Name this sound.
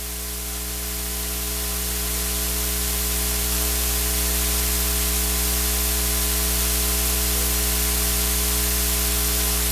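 mains hum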